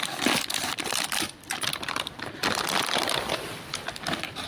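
Scissors snipping through a crinkly foil snack packet, with the wrapper crackling as it is handled: a quick run of clicks and rustles, busiest in the first second and a half, then thinning out.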